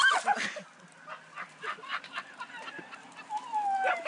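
A loud, high-pitched shriek right at the start, then scattered crackling and rustling of hedge branches as a person falls into a clipped hedge. A second wavering cry comes near the end.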